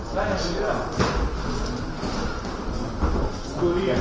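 Boxers' footwork shuffling on the ring canvas, with a couple of short knocks, under faint voices in a large hall.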